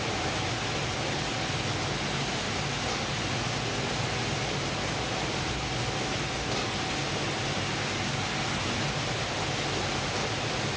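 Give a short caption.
Steady, even noise of a ship's fish-processing line running, with a faint steady hum in it.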